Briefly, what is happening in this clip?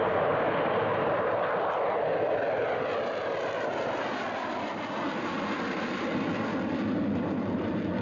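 Tupolev Tu-134A-3 jet airliner's two Soloviev D-30 turbofans at takeoff power as it rolls and climbs out.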